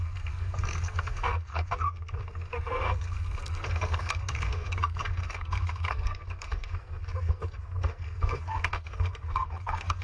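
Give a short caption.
Wind buffeting the onboard camera's microphone as a steady low rumble, with waves and spray splashing and knocking against a Laser Vago dinghy's hull as it sails fast through rough, gusty water.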